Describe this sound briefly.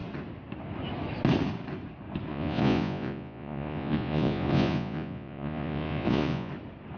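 Aerial firework shells bursting one after another.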